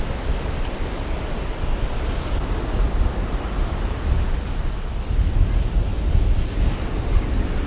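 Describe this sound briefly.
Wind buffeting the microphone with a gusty low rumble, over the steady wash of surf breaking on the beach.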